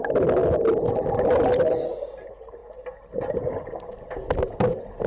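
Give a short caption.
Divers' regulator breathing heard underwater.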